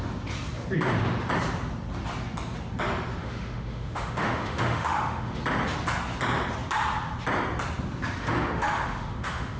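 Table tennis rally: the celluloid ball clicks sharply off the paddles and the tabletop, about two or three hits a second, starting about half a second in and stopping near the end.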